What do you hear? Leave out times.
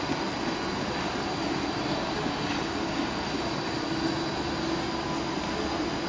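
Steady electric hum and rumble of a light-rail tram, with a held mid-pitched tone over it.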